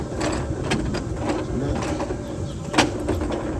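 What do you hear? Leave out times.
Power wheelchair driving along a concrete sidewalk: a steady motor whine over the low rumble of the wheels, with scattered sharp clicks and knocks as it rolls.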